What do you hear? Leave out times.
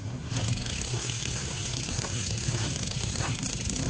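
Spinning reel being cranked with a light mechanical whirr and clicking as a hooked fish is reeled in against the weight of the current, over a steady low hum.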